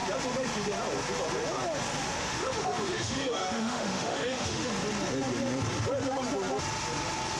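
A man speaking into a microphone, continuous speech over a steady background noise.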